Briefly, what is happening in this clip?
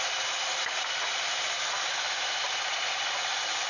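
Sawmill band saw running and cutting lengthwise through a timber.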